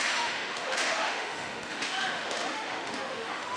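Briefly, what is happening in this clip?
Live inline hockey play: sharp clacks of sticks and the hard puck on the rink floor, over voices of players and spectators.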